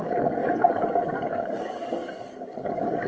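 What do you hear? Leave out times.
Diver breathing through a scuba regulator underwater: a brief hiss on each inhale.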